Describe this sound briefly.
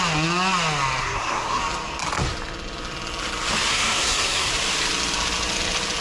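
Chainsaw cutting through a spruce stem high up.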